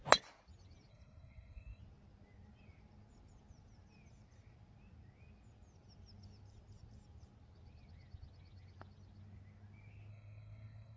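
A golf club strikes a ball off the tee with one sharp crack about half a second in. Faint birdsong follows, with a soft tap of a putt about eight and a half seconds in.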